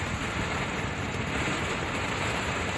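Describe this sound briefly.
Ground fountain firework spraying sparks, a steady hiss.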